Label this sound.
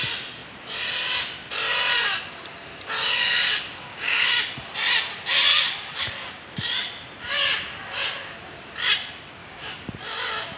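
parrot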